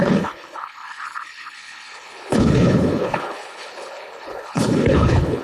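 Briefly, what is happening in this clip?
Fireworks shells bursting overhead.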